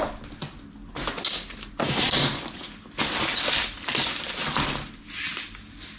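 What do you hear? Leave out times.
Plastic packaging crinkling and rustling in irregular bursts, with a few sharp knocks, as plastic-wrapped paddle-board accessories and the rolled inflatable board are handled and unstrapped.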